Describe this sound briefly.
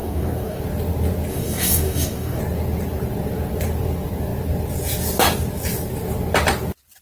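Steady low hum with a few light clicks as the Daisy VL spring-piston rifle is handled.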